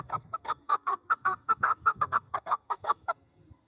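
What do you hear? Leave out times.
Chukar partridge calling.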